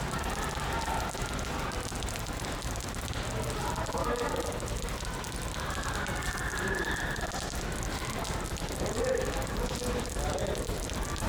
Woodward Ave, Ridgewood, NY, USA - Water dripping from the M train platform
Sounds of water dripping on the road from the elevated M train station (Forest Ave).
In a twisted turn of events, a car parks under the stream of water, changing the sound of the dripping water.